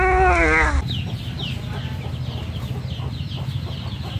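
A tabby kitten's long, wavering distress cry as a dog mouths it, ending about a second in. After that come short, high, falling bird chirps repeating about three times a second.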